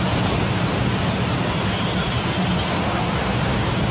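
Steady rushing noise of fast-flowing river water, with an electric RC scale crawler faintly whining now and then as it drives across wet, mossy rock.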